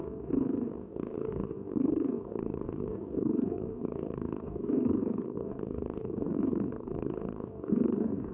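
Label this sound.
cat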